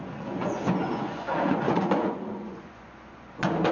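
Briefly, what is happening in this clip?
A boom lift's engine running steadily at constant speed.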